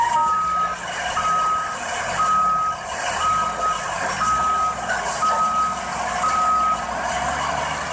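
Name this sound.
backup alarm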